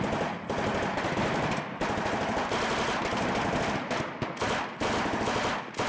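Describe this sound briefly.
Belt-fed light machine gun firing blanks in rapid automatic bursts, shot after shot close together.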